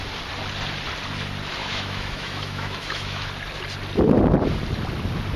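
A sailboat's engine running steadily, a low hum under the rush of wind and water, with two louder bursts of wind noise on the microphone, about three and a half seconds in and at the very end.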